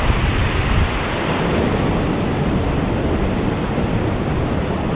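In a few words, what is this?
wind and surf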